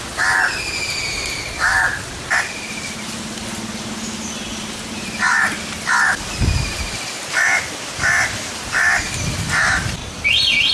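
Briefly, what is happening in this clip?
Crows cawing again and again.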